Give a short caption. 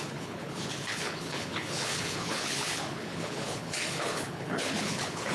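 Scattered clicks, taps and short rustles of paper and drawing supplies being handled on a wooden table, with a faint steady hum underneath.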